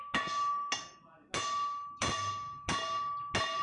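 Six hammer blows on a truck driveshaft's steel yoke, irregularly spaced, each ringing on with a clear metallic tone that fades before the next. They are knocking out a worn cross joint (universal joint).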